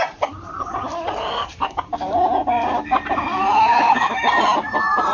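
A flock of free-range native chickens clucking and calling over one another as they are fed, with a few sharp clicks among the calls.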